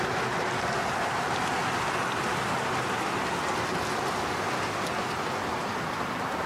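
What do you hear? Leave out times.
Steady drone of road traffic on a highway bridge.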